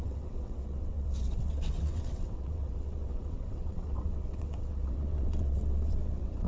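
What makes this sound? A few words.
car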